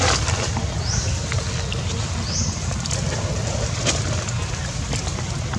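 Outdoor background: a steady low rumble with scattered clicks, and two short, high, rising chirps about a second and a half apart.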